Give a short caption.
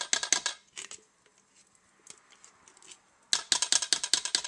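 A metal spoon clinking and scraping against a mayonnaise jar and a mixing bowl in several quick runs.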